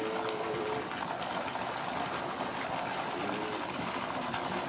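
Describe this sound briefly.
Steady rushing and splashing of water in an aquarium seal pool, with short pitched voice-like sounds now and then.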